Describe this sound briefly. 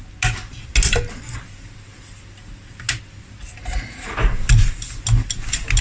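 Hands working wires and connectors inside an open metal instrument chassis: irregular clicks, taps and rustling.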